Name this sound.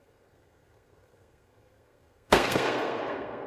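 rifle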